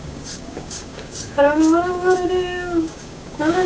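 A woman singing softly to herself: one long held note lasting about a second and a half, starting a little after the first second, then a short note just before the end.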